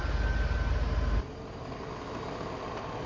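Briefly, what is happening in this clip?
Engine of a Suburban SUV running, heard in cut-together clips.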